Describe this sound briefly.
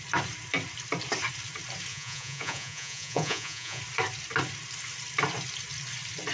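Sliced shallots sizzling in shallow oil in a wok, stirred with a wooden spatula that knocks and scrapes against the pan again and again.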